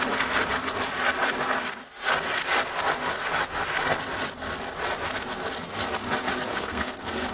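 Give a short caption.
Dense metallic clattering and clicking of many 5×25 mm neodymium magnet cylinders and 10 mm chrome-plated steel balls, snapping and scraping together as hands rake through a magnet lattice. The clatter seems to be played backwards, with two short lulls early on.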